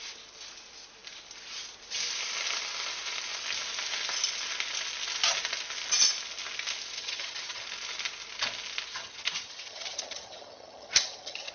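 Thin flour-batter sheet sizzling in a nonstick frying pan, the hiss coming in about one and a half seconds in and running steadily, with a few sharp clicks over it.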